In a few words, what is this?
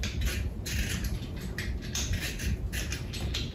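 vegetable peeler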